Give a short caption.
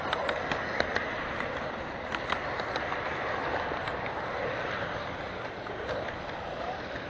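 HO-scale model freight train rolling along its track, heard from a camera riding on the train: a steady rolling hiss of the cars' small wheels on the rails, with sharp irregular clicks as they cross rail joints and turnouts.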